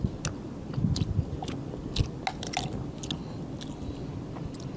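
A person chewing a sausage close to the microphone, with irregular small wet mouth clicks, the sharpest about halfway through.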